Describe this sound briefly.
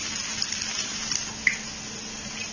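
Shredded potato nests deep-frying in hot oil in a frying pan: a steady sizzle with fine crackling.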